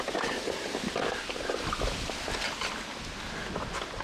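Wind rumbling on the microphone over a kayak on open water, with scattered light clicks and knocks from handling the fishing rod and reel.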